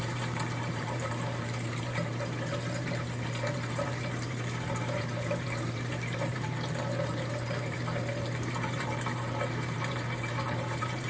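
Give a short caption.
Saltwater aquarium running: a steady low hum from its pump with water trickling and bubbling through the tank.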